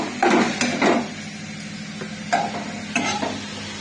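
Spatula stirring chopped tomato, onion and green chili in a kadhai, a series of uneven scraping strokes against the pan, the loudest about half a second in.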